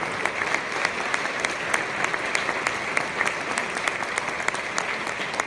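Audience applauding steadily, with sharper single claps from close by standing out.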